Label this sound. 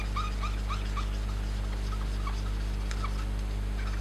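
marker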